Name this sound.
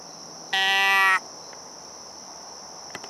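deer call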